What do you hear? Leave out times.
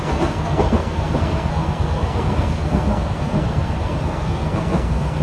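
Chikuho Electric Railway 3000 series electric car running at speed, heard from inside with the windows open: the growl of its nose-suspended traction motors over wheel-and-rail running noise and scattered clicks from the track.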